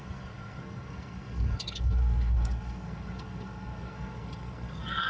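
Ford Fiesta Mk2 XR2's carburetted 1.6-litre four-cylinder engine running while cruising, heard from inside the car along with tyre noise on wet tarmac. A louder low rumble swells for about a second around two seconds in.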